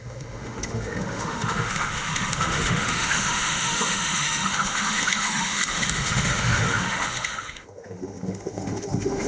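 A scuba diver's exhaled air bubbles through the regulator and rushes past the underwater camera in a long, steady stream. It drops away briefly about seven and a half seconds in, then builds again.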